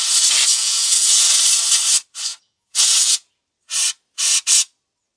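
Compressed air blasting out the inside of an engine's ignition distributor to clear carbon dust: one long blast of hissing air for about two and a half seconds, then five short blasts cut off sharply, and another long blast near the end.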